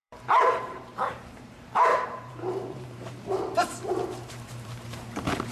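A large protection-trained dog barking at a man in protective gear during an attack drill. There are two loud barks in the first two seconds, then quieter barks, with a sharp crack near the middle.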